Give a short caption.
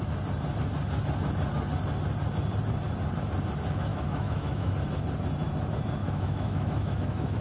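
A boat's engine running with a steady low drone, heard from on board.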